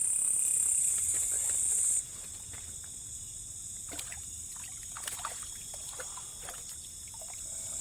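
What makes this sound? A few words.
fish splashing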